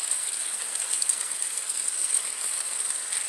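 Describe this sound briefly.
Thunderstorm rain falling steadily, with scattered drop ticks and a steady high-pitched buzz running over it.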